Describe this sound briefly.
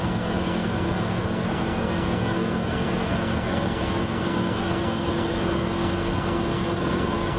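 Light aircraft engine and propeller heard from inside the cockpit, throttled up for a takeoff roll.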